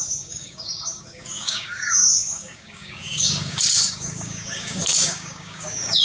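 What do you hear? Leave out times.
Many short, high-pitched animal chirps and squeaks, many of them falling in pitch.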